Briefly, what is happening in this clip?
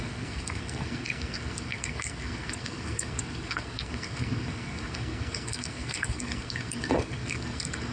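Two cats eating chunks of wet cat food in gravy from saucers: faint, irregular wet chewing and licking clicks.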